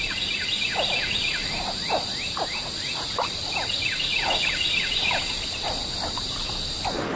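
Swamp wildlife ambience: a steady high-pitched insect drone with many short, falling chirping calls, several a second. Near the end it cuts abruptly to a soft rushing wash.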